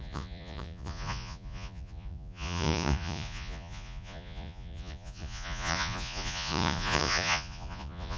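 Paper pages of a softcover colouring book being turned and smoothed flat by hand: soft rustling swishes about two and a half seconds in and again near the end, with small paper scrapes and clicks between.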